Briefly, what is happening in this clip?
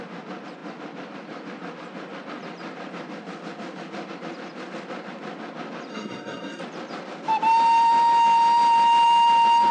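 Borsig-built Mikado steam locomotive 06 018 working a freight train.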